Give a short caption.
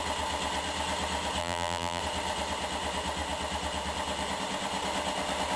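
Rhombic-drive Stirling engine running under an electrical load with a steady rhythmic beat, its internal pressure just raised with compressed air after the load had slowed it.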